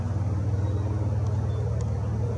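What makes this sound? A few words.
motor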